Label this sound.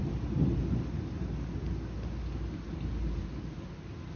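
thunder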